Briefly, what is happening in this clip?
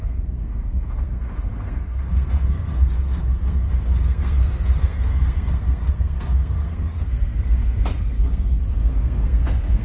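Steady low rumble of a ferry's engines and hull vibration heard inside the passenger deck.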